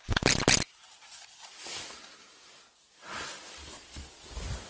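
A brief loud rustle of handling noise about half a second in, then faint shuffling and a few soft footsteps.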